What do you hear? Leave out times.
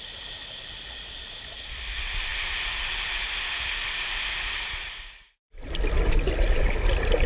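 Water rushing and churning as picked up by a camera held underwater, full of bubbling and a heavy low rumble.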